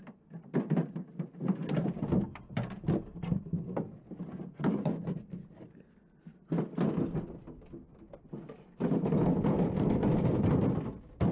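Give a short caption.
Metal and plastic parts of a greasy appliance being handled and pulled apart: irregular clunks, knocks and rattles.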